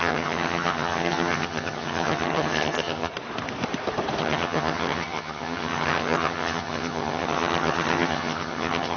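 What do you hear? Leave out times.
Cars of a miniature ride-on railway rattling and clicking along the track, heard from aboard: a steady clatter of small wheels on rail.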